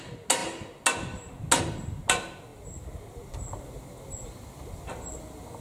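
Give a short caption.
Hammer strikes on steel inside a Krone BiG Pack baler as its repaired ram is refitted.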